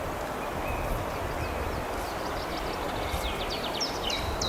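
Steady rush of shallow river water with songbirds calling: a few short high chirps, then a quick run of high, falling chirps near the end.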